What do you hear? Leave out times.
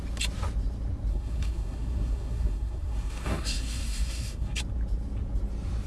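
Steady low rumble inside a car cabin.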